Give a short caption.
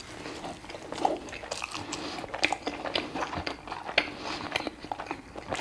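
A person chewing and biting mouthfuls of a cheeseburger, picked up close by a lapel microphone: irregular clicks and snaps from the mouth with no steady rhythm.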